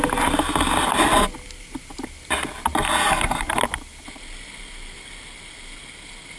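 Water splashing and sloshing around a camera as it is lifted out of the water, in two bursts of about a second and a half each, then only faint wind hiss.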